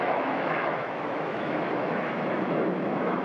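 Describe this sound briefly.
Learjet 60 business jet's twin turbofans at takeoff power.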